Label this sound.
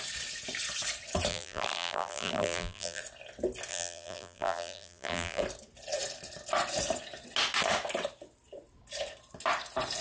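water pouring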